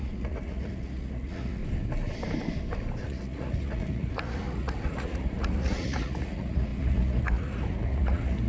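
Wind buffeting the camera microphone and steady tyre noise as a fixed-gear bike rolls fast down a street, with a scattering of sharp clicks and knocks from about halfway through.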